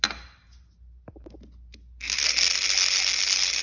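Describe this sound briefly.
A few plastic clicks from the toy chassis being handled.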